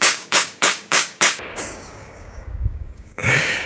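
Rapid gunfire, six sharp shots about a third of a second apart, then a shorter noise near the end.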